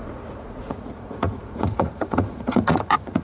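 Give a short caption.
Long Phillips screwdriver working a bolt in plastic dashboard trim.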